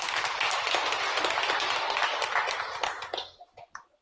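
Congregation applauding, a dense patter of many hands that dies away about three and a half seconds in.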